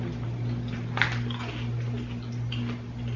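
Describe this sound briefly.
Soft crunching and crackling of kettle corn being chewed.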